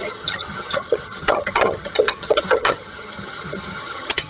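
A long wooden spoon stirring minced meat in a stainless steel pot, clacking and scraping against the pot's side. The knocks come thick for about three seconds, then once more near the end.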